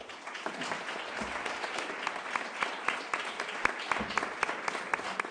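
Audience applauding, the clapping starting all at once and holding steady.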